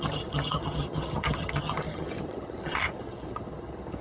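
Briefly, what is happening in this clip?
Small tools and hard objects being picked up and set down on a wooden workbench.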